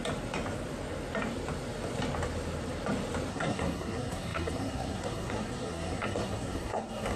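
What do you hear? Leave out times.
Wooden spoon stirring shrimp and tomatoes frying in a pot, irregular clicks and knocks of the spoon against the pot over a steady sizzle.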